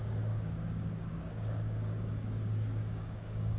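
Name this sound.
insect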